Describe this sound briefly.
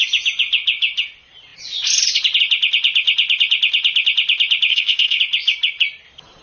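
Kapas tembak bulbul singing.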